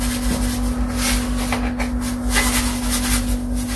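Soft, repeated rubbing and rustling of fingers adding a pinch of salt to the dough ingredients, over a steady low hum.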